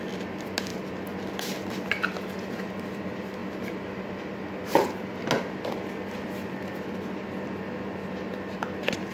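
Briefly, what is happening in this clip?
Scattered taps, clicks and scrapes of a cardboard smartphone box and its lid being handled.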